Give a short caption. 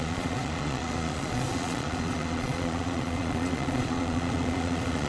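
EMD F40PH diesel-electric locomotive approaching with a steady, even-pitched diesel drone that grows gradually louder as it nears.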